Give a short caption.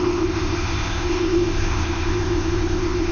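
Engine of a trailer-mounted concrete mixer pump running steadily.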